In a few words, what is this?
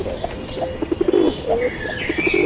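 pigeon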